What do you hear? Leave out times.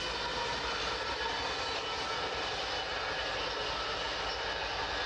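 Freight train rolling past: a steady rush of steel wheels on rail from covered grain hopper cars, with faint high squealing tones.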